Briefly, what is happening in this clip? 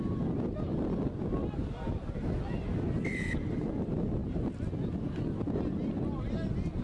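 Wind buffeting the microphone.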